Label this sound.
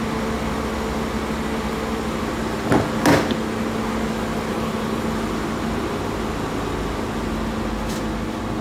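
car door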